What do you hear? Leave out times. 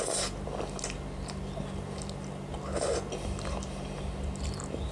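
Close-miked chewing of cheesy spaghetti in tomato sauce with sausage: wet mouth smacks and clicks, with a few louder slurps of noodles.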